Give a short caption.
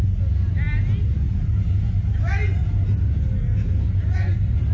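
A steady low rumble throughout.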